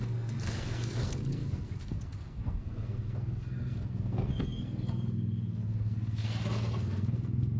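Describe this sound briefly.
Concrete mixer's engine running steadily with a low hum.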